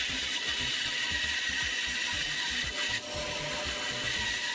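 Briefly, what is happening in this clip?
Bandsaw running steadily with a constant whine, its blade cutting a curve through an 18 mm beech board. The sound dips briefly a few times.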